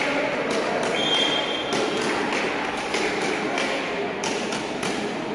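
Echoing din of an indoor sports hall during a children's shuttlecock-kicking (đá cầu) game: a steady wash of voices with repeated thuds and taps from play on the court.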